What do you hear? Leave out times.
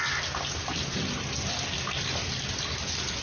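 Rainwater running and splashing off a terrace in light rain, a steady wash of water with many small drips. Several short runs of quick repeated calls come through above it.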